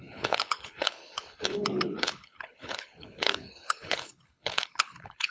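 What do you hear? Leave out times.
Close-up crunching and chewing of a mouthful of crisp mixed seeds, with many quick, irregular crackles as the seeds break between the teeth.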